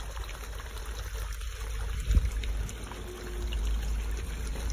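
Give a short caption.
Water from a small garden stream running down over rocks and spilling into a pond, a steady trickling and splashing.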